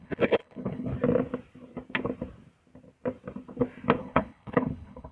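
Small plastic toy figurines being handled and set down on a toy play set: irregular light taps and clicks, some in quick clusters.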